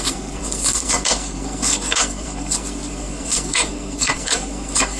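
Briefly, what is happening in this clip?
A knife chopping courgette blossoms on a plastic cutting board.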